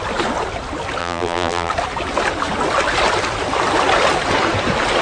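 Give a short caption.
Small waves lapping and splashing on open water.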